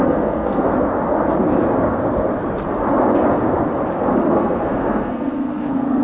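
Boeing C-17 Globemaster III's four Pratt & Whitney F117 turbofan engines as the transport passes overhead: a loud, steady jet rumble.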